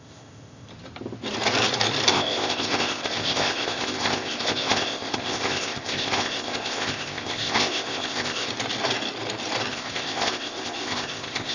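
A hand-cranked 3D-printed plastic fish automaton running, its gears and cam-following rods making a rapid, rough clattering. It starts about a second in and stops just before the end. The roughness comes from the layer steps left by the 3D printing process.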